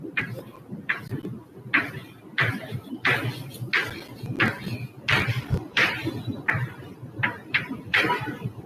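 Chalk on a blackboard, drawn in short strokes: a steady run of sharp taps and scrapes, about three every two seconds.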